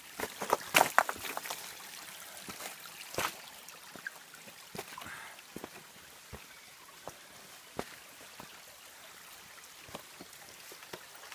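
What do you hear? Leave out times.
Footsteps on leaf litter and loose rocks.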